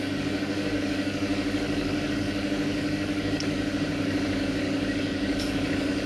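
Low, steady electric hum of a wall-mounted fan running, with a few faint clicks.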